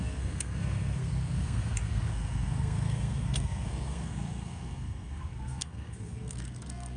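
Zippo lighter being handled: single sharp clicks one to two seconds apart, then a quick run of clicks near the end, over a steady low rumble of road traffic.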